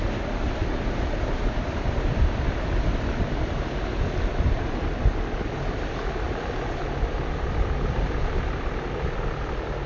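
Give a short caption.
Wind buffeting the microphone in irregular gusts over a steady low rumble, with no horn or voices.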